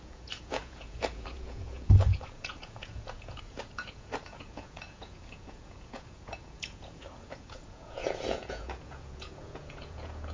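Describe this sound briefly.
A person eating close to the microphone: chewing and biting.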